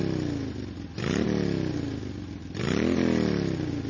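Motorcycle engine revved three times, each blip rising quickly in pitch and then falling back slowly.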